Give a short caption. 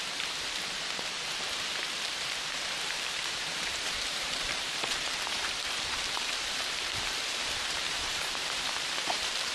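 Steady rain falling on wet ground, leaves and concrete, with scattered drip clicks.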